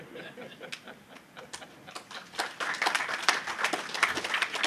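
Audience applauding, sparse at first and building to dense clapping about halfway through.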